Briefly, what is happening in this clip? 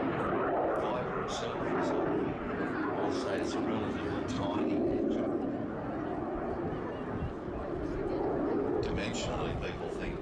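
BAC Jet Provost T.3A jet trainer flying its display.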